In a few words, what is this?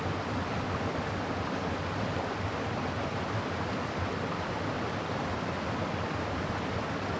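stream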